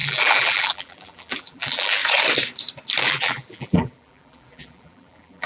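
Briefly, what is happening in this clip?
An Upper Deck hockey card pack wrapper being torn open and crinkled.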